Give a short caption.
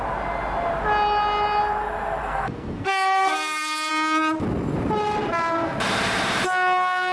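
A run of British train horns sounding, one blast after another, mostly two-tone horns stepping between a high and a low note. The horns of several different trains follow each other with abrupt cuts from one to the next.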